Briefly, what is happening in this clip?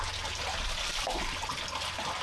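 Water running and trickling steadily, with frequent small clicks and knocks.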